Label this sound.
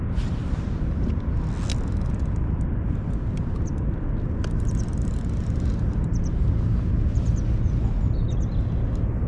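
birds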